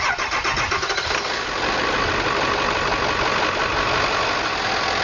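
Ford 7.3 L Powerstroke V8 turbo diesel cranking for about a second and a half, catching, then settling into a steady idle. It is a start on weak batteries, made without waiting for the glow plugs.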